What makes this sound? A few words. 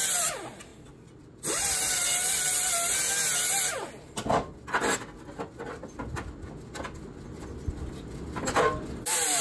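die grinder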